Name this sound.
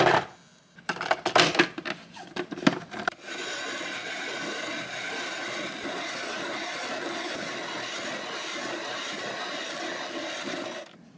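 ice shaver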